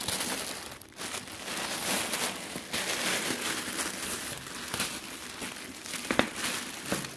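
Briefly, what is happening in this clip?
Thin plastic wrapping crinkling and rustling as hands unwrap a new handbag from its packaging.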